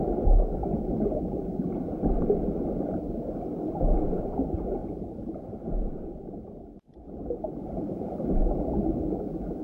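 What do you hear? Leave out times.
Muffled underwater sound picked up by a GoPro in its waterproof housing hanging on a fishing line.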